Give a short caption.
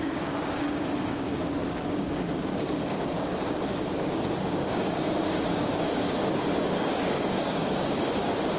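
MBTA Red Line heavy-rail subway train running out of an underground station platform close by.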